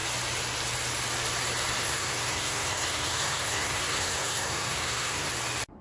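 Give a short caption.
Pear slices frying in hot vegetable oil in a nonstick pan: a steady sizzling hiss with a few faint pops, over a low steady hum.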